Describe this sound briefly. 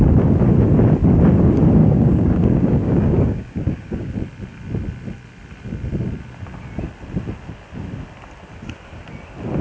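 Wind buffeting a camcorder microphone in gusts, with quieter lulls between them.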